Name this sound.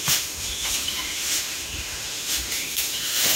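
bird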